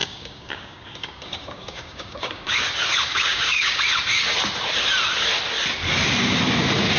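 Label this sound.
car washing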